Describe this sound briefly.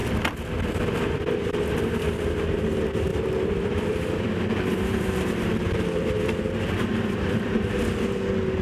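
Snowmobile engine running under way, heard from on board, its pitch wavering up and down with the throttle over a steady rushing noise.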